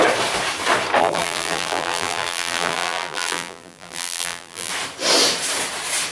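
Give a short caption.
Roll of wallpaper rustling and crackling as it is unrolled, handled and rolled up on a wooden pasting table, in uneven bursts with short pauses and the odd tap of the roll on the bench.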